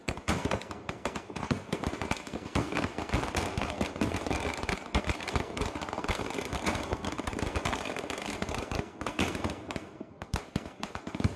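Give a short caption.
Vedikkettu firecrackers going off at ground level in a dense, unbroken barrage of rapid bangs and cracks.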